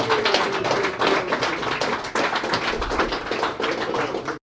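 Small audience applauding, dense and steady, cutting off suddenly near the end.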